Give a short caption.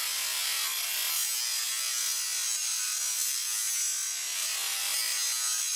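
Handheld angle grinder running at full speed and grinding a steel pipe, a steady whining grind that wavers as the disc bites the metal.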